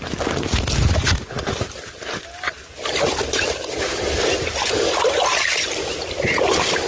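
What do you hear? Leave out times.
Water splashing and sloshing in irregular surges.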